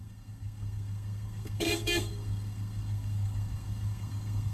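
Two short vehicle-horn toots in quick succession about two seconds in, over the steady low drone of a running vehicle engine.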